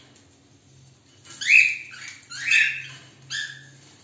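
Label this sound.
cockatiel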